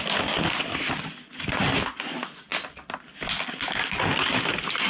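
Action-figure blister-card packaging being torn open by hand, with irregular rustling and sharp snaps of plastic and card.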